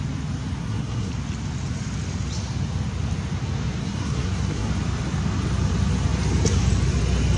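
A steady low mechanical rumble with a faint hiss over it, growing somewhat louder over the last few seconds.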